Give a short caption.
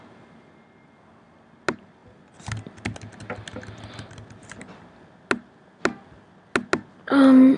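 Scattered single clicks of a computer keyboard and mouse.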